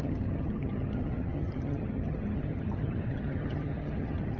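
Wind buffeting the microphone over a steady rush of water, aboard a sailboat under way.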